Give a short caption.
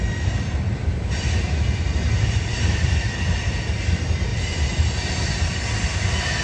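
CSX freight train of tank cars rolling past, with a steady low rumble of wheels on rail.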